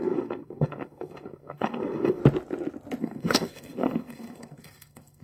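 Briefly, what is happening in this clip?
Packaging crinkling and rustling as a handbag in its protective wrapping is handled and moved about in its box.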